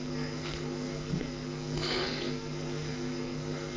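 Steady electrical mains hum on the audio feed: an unchanging buzz made of several evenly spaced tones, with no speech over it.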